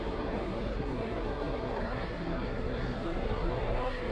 Garer Quartier, Lëtzebuerg, Luxemburg - Luxemburg, main station, hall
Inside the hall of the main station of Luxemburg. The sound of voices, rolling suitcases and the deep sound waves of trains arriving at the nearby platforms resonating in the high ceiling space.
international city soundmap - topographic field recordings and social ambiences